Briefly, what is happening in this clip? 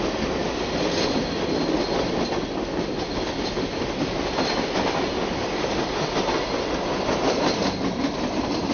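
Freight cars of a CSX train rolling past close by: steel wheels clattering over the rail joints in a steady, unbroken rumble.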